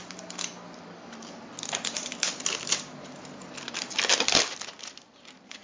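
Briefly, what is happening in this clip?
Eyeshadow palettes in their packaging being handled and lifted out of a box of honeycomb kraft packing paper: crinkling and rustling with quick light clicks and taps.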